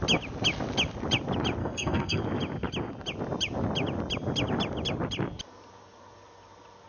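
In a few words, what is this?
wading bird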